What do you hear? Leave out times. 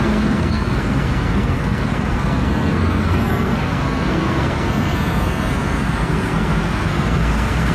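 Steady low rumble of a CFM56-powered Airbus A320 jet airliner passing high overhead, mixed with road traffic, with a few cars whooshing by.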